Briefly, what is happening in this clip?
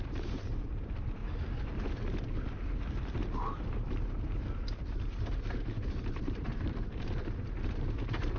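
Wind buffeting an action camera's microphone and knobby tyres rolling over a rocky dirt trail on a Merida Big Trail 500 hardtail mountain bike. It makes a loud, steady low rumble with scattered short rattles and clicks from the bike.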